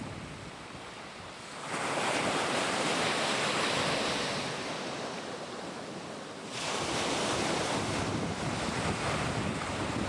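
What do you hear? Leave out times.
Sea waves washing onto a beach.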